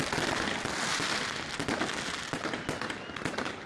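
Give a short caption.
Fireworks and firecrackers going off close by in a rapid, dense barrage of cracks and bangs, with a few falling whistles.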